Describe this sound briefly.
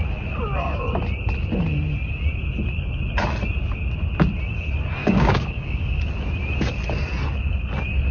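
Crickets chirring steadily in one high, even band, with scattered light clicks and knocks from tools and engine parts being handled.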